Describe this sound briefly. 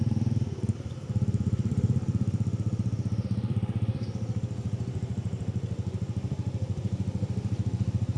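Steady low engine drone from a motorcycle riding slowly behind a large truck.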